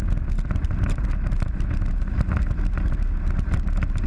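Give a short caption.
Polaris 900 side-by-side's engine running steadily while driving over a rough dirt trail, mixed with a heavy low rumble of wind buffeting the microphone.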